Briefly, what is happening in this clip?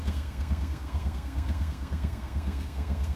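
A low, steady mechanical hum that flickers rapidly in level, with faint soft ticks over it.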